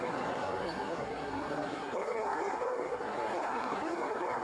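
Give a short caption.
Dogs barking and yipping amid steady crowd chatter.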